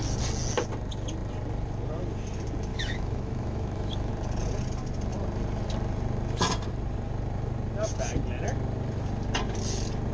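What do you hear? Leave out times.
Charter fishing boat's engine running steadily, a low even hum, with a few short sharp clicks.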